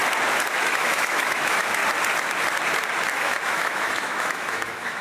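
Audience applauding, a dense crowd clapping that fades near the end.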